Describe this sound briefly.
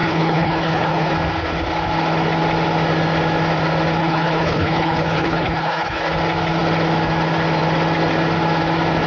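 John Deere 8260R tractor's six-cylinder diesel running at a constant, unchanging speed while pulling a disc harrow through the field.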